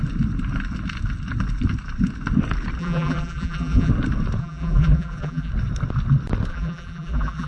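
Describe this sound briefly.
Underwater ambience picked up by a camera below the surface: a steady low rumble of moving water with occasional thumps and a fine crackle of faint clicks.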